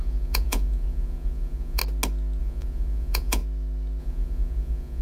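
Computer mouse clicking: three pairs of quick clicks about a fifth of a second apart, then a single click near the end, over a steady low hum.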